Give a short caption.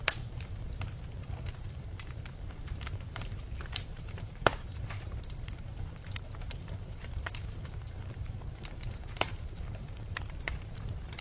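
Wood logs burning in a fireplace: a steady low rumble of flame under frequent small crackles, with several louder sharp pops scattered through.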